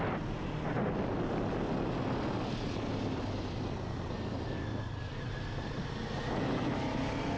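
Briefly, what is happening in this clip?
Kawasaki 400 naked bike running at speed, its engine mostly buried under heavy wind noise on the microphone.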